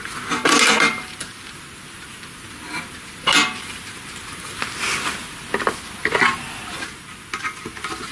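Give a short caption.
Scattered clicks, taps and clinks of hand tools and small metal parts being handled during assembly: a screwdriver working the terminal screws of a compressor pressure switch, and wire connectors on the compressor's electrical block.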